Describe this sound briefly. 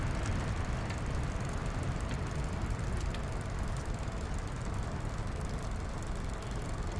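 Steady wind and tyre noise of a recumbent trike rolling along a paved trail, with low wind rumble on the microphone.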